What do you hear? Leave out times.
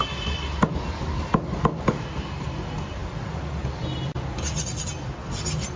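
Meat cleaver chopping goat meat on a wooden log chopping block.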